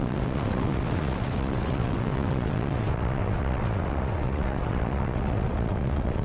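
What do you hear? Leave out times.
Wind rushing over the microphone of a motorcycle-mounted camera at about 120 km/h, a steady heavy rumble, with the motorcycle's engine running steadily underneath.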